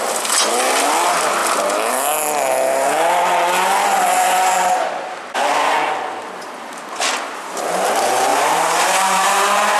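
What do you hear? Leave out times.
BMW E36 318ti Compact rally car's 1.8-litre four-cylinder engine revving hard in several passes, its pitch climbing and dropping again and again with shifts and lifts. Its tyres scrabble and skid on loose sand and gravel. The passes are joined by abrupt breaks.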